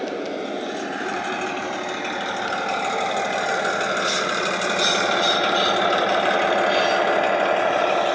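DCC sound decoder in a model GWR parcel railcar playing a recorded German MAN Schienenbus railbus diesel engine through a small EM2 speaker, the engine running steadily under power. It grows louder about halfway through as the model comes past.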